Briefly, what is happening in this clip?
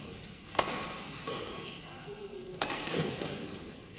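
Badminton rally.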